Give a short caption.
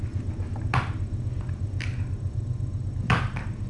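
Kittens at play close to the microphone: scattered light knocks and clicks of plastic cat toys and small bumps on the floor.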